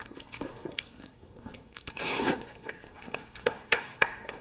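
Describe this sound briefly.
Close-up eating sounds: wet chewing of spoonfuls of rice and braised pork knuckle, with a wooden spoon knocking and scraping in a metal bowl.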